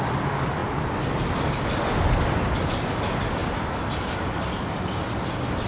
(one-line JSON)
{"title": "Narbonne (Central bus station), Narbonne, France - It happens when a train passes", "date": "2021-12-24 10:05:00", "description": "train, city noise in the background\nCaptation Zoom H4N", "latitude": "43.19", "longitude": "3.00", "altitude": "14", "timezone": "Europe/Paris"}